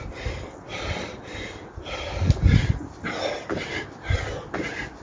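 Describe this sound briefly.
A man breathing hard and fast from exertion during burpees and jump squats, with short forceful exhales, and thuds and scuffs of hands and trainers landing on stone paving.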